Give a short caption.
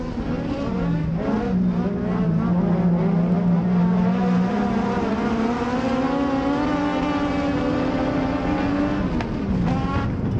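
Legends race car's Yamaha four-cylinder motorcycle engine running at racing speed, heard on board.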